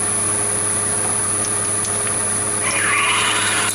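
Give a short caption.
Chinese mini lathe spinning up and running at a steady speed, a motor hum with a high whine, while an 11.4 mm twist drill bores through a block of acetal plastic.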